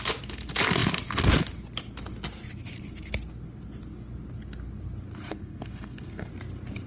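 Foil trading-card pack wrapper torn open and crinkled for about two seconds. Then faint scattered ticks as the cards are slid one by one through the hand.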